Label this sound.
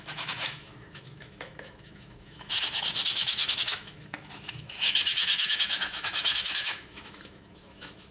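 sandpaper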